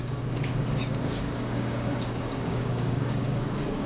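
A space heater running with a steady, even hum, with a few faint light clicks over it.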